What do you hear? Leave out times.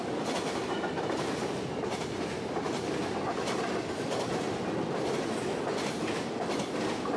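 Double-stack intermodal train cars rushing past at about 50 mph: a steady, loud rumble of wheels on rail with frequent sharp clicks as the wheels cross rail joints.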